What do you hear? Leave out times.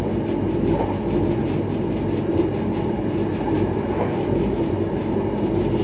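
X31 electric multiple-unit train running at speed, a steady rolling noise of wheels on rails.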